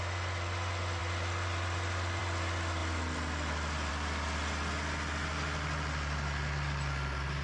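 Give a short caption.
Farm tractor engine running steadily under a constant hiss.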